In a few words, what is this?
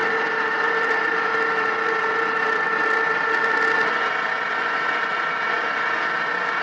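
factory machinery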